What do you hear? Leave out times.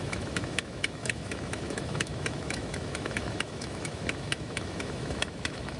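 Portable butane cartridge stove burning steadily under an aluminium pot, with many irregular sharp taps over the burner noise as the food is stirred.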